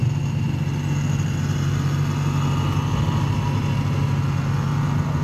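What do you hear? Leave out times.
BMW E92 3 Series engines: one car accelerating hard, its revs climbing in pulls.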